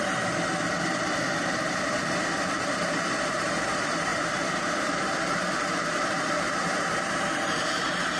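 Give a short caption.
Handheld hair dryer running steadily, blowing on a wig's lace front to dry the lace-melting spray: an even rush of air over a steady motor hum.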